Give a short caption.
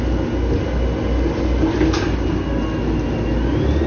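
Double-decker bus heard from inside, its engine running steadily, with three spells where the engine works harder and a high whine rises, holds and falls away, as the bus pulls away and eases off in stop-start running. A few sharp rattles and knocks from the bodywork.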